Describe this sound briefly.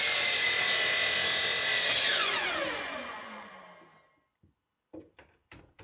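Bandsaw running steadily with a constant hum while a hardwood block is cut.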